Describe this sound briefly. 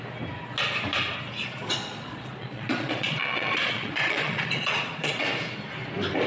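Ladle and spoons clinking and knocking against ceramic bowls and a metal stockpot while soup is served and eaten.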